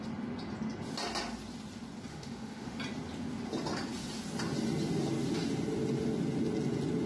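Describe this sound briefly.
Stir-frying in a wok over a gas wok burner: chicken and vegetables sizzling while a metal ladle stirs and scrapes, with several sharp clacks of the ladle against the wok.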